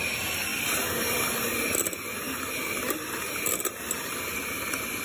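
Electric mixer running steadily, whipping egg whites with sugar, with a few light clicks and knocks about one and a half, two and a half and three and a half seconds in.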